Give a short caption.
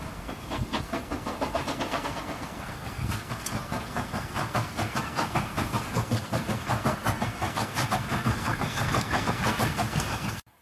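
Steam locomotive working hard as it pulls a train away, its exhaust beating in a quick steady rhythm over a hiss, with wind buffeting the microphone.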